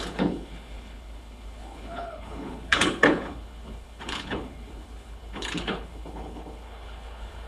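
Ratchet wrench hand-tightening the screws of a metal mounting bracket: four pairs of sharp metallic clicks a second or more apart, with a faint squeak about one and a half seconds in.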